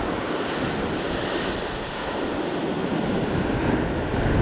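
Sea surf washing against rocks, a steady rush mixed with wind buffeting the microphone.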